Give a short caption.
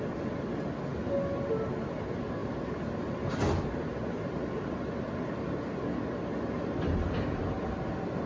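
R160A New York City subway car running, heard from inside: a steady rumble of motors and wheels on the rails.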